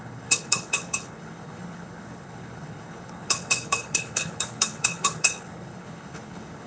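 Stainless steel tumbler tapped sharply, each tap a metallic clink with a brief ring: four taps about half a second in, then a faster run of about ten taps a few seconds later, knocking loose glitter off its coated side.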